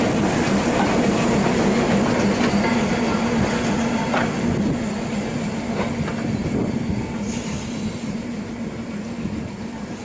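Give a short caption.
Rod-coupled diesel shunting locomotive running at low speed as it hauls a passenger coach past.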